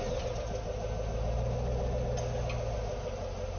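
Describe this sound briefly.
AC Cobra V8 engine idling just after starting.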